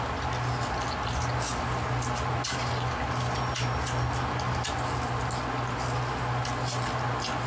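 Mouth sounds of people eating ripe mango slices close to the microphone: wet smacks and slurps with a few sharp clicks, spaced about a second apart, over a steady low hum.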